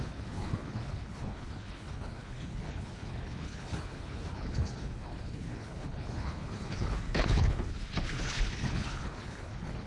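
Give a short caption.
Wind rushing over the microphone with water hissing and slapping around a windsurf board.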